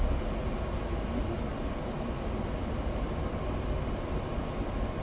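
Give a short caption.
Cabin noise inside a Toei city bus on the move: a steady engine and road rumble, with a faint whine that slowly shifts in pitch.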